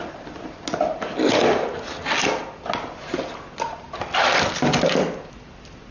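Household objects being handled on a hard surface: a run of irregular light knocks, taps and rustles lasting about five seconds.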